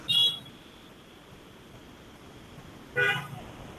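Two short pitched toots about three seconds apart, over a faint steady hiss.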